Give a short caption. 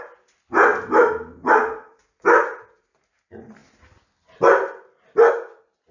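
Standard poodle barking at a postman.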